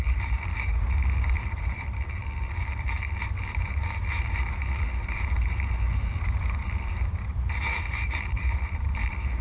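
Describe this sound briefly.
Airflow buffeting a GoPro mounted on a radio-controlled sailplane in flight: a steady low wind rumble on the microphone that swells and eases as the plane flies.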